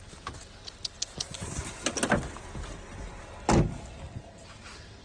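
Knocks and clicks from movement beside a vehicle, with a cluster about two seconds in and one loud thump a little before four seconds in, over a low steady hum.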